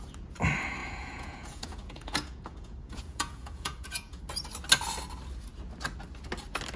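Scattered light clicks and metallic rattles of the sheet-metal hard-drive shield and drive bracket of a Dell OptiPlex 9030 all-in-one being wiggled and slid by hand. There is a click and short scrape about half a second in and the loudest rattle about four and a half seconds in.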